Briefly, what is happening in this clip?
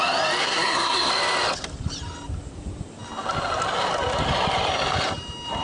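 Tamiya High Lift Hilux RC truck's electric motor and gearbox whining in bursts as it crawls, the pitch rising and falling with the throttle.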